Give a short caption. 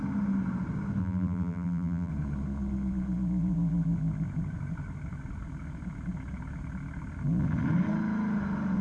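2015 Chevrolet Camaro RS engine and exhaust, heard from behind the tailpipes.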